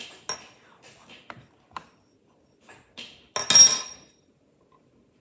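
Plastic Lego bricks clicking and clattering as they are handled: a few short clicks, then a louder, ringing clatter about three and a half seconds in.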